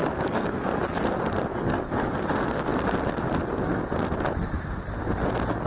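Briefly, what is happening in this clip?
Wind noise buffeting the microphone of a cyclist's camera while riding, with road traffic underneath.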